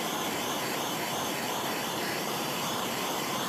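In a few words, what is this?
gas torch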